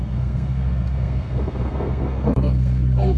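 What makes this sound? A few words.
car engine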